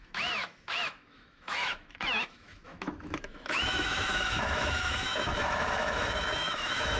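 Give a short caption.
Cordless drill spinning a brush bit in the exhaust port of a brush cutter's two-stroke engine. It is run in three long bursts with a steady whine after a short trigger pull, and those bursts are the loudest part. Before that come scattered clicks and knocks of tools and parts being handled.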